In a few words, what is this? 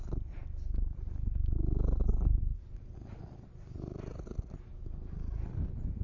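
cat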